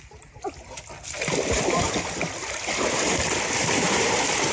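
Water splashing and sloshing as people wading in a shallow muddy pond work their hands through the water for fish. It starts about a second in and continues as a dense run of irregular splashes.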